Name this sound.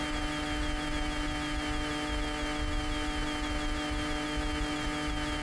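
electrical hum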